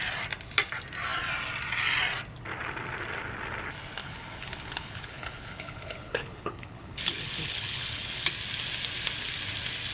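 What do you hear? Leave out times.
A spoon stirring and scraping rice in a metal pot.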